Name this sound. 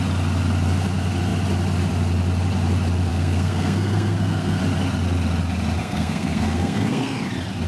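car engine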